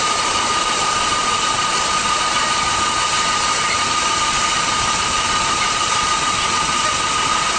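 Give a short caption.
Horizontal band sawmill running, its blade sawing through a large squared timber block: a steady high whine over an even sawing hiss.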